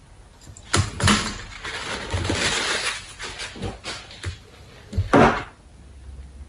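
Handling noises from a laptop heatsink-and-fan assembly being set into the plastic chassis: a few light clicks and knocks, then a longer paper rustle, then one sharp knock, the loudest sound, a little before the end.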